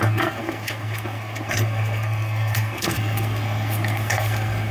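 Scattered light clicks and taps of a small screwdriver against a plastic display housing as it is worked at, over the steady low hum of a hot-air rework gun.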